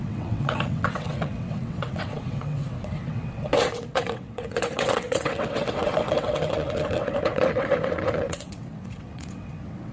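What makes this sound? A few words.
marble run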